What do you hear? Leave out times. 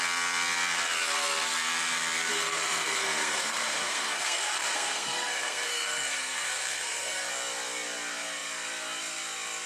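Toy compressed-air piston engine driving its propeller: a few faint clicks.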